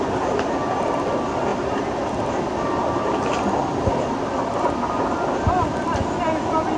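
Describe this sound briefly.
Steady running noise of a small park train in motion, with indistinct voices of people aboard, heard as played back through a phone's speaker.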